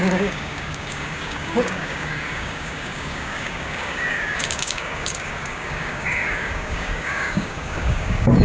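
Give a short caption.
Crows cawing a few times.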